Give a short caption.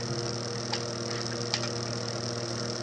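Steady electrical hum with a thin high whine.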